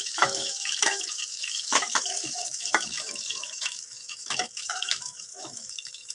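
Hot oil sizzling in a frying pan as fried fish pieces are lifted out, with scrapes and clicks of a steel spatula against the pan and a steel plate. The sizzle fades over the last couple of seconds.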